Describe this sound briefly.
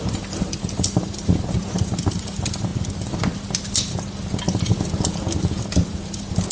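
Campfire crackling: irregular small pops and snaps of burning wood over a low, steady background.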